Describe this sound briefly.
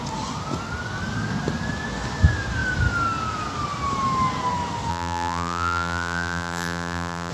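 Emergency vehicle siren wailing faintly.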